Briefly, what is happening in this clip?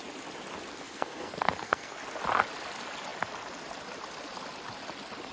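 Hot-spring water running steadily along a shallow channel, a continuous rushing hiss.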